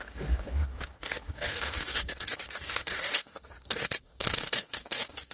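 Rapid scraping and scratching of a hand tool carving hard-packed snow, with many sharp scrapes and clicks, over a low rumble of wind on the microphone.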